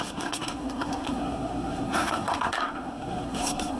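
Hard clear plastic blister packaging clicking and crackling as a die-cast Hot Wheels car is worked free of it. The clicks come in short clusters, the densest about two seconds in.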